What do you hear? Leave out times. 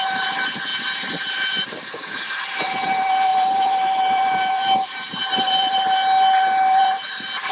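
CNC router spindle whining at one steady pitch while its cutter carves grooves into a wooden door panel.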